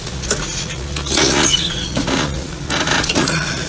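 Rubber vacuum hose being worked by hand onto the wastegate actuator's fitting: several short creaking, rubbing scrapes over a steady low hum.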